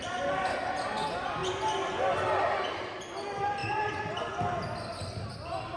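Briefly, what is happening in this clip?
Basketball game in a reverberant gym.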